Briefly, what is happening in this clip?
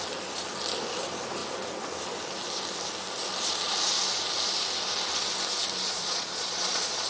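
Rows of standing matchsticks catching fire one after another, a steady hiss and crackle of igniting match heads and flames.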